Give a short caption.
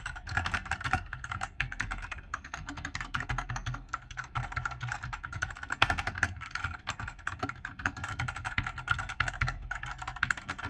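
Fast, continuous typing on a Fantech Maxfit61 (MK-857) 60% mechanical keyboard fitted with Outemu Red linear switches: a dense run of keystroke clacks without a switch click.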